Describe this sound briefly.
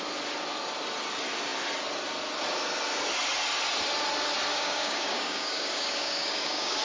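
Hydraulic block-making press running: a loud, steady mechanical hiss and hum from the machine and its hydraulic pump, with faint steady tones beneath.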